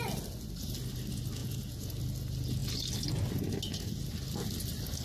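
Bolani frying in shallow oil in an aluminium pot, a faint steady sizzle. About three seconds in, one is turned over with a fork: a louder burst of sizzling with a few light clicks of the fork against the pot.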